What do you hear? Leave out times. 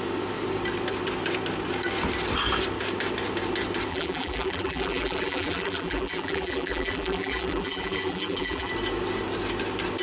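Coil whisk beating a thin mixture in a saucepan, its wire clicking and rattling rapidly and unevenly against the pan, over a steady low hum.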